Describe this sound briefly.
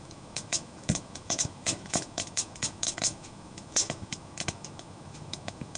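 Firewood crackling and popping as it burns in a titanium wood stove.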